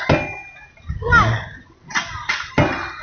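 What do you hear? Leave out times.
Outdoor leg-swing exercise machine in use.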